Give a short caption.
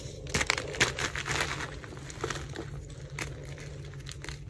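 Dyed gym chalk blocks crumbled and crushed between bare fingers: irregular crisp crackles and snaps with powdery rustling as the pieces break apart.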